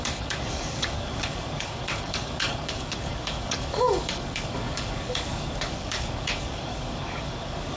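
Hands patting a ball of corn masa back and forth between the palms to flatten it into a gordita: a run of light slaps, about three a second, dying away about six and a half seconds in.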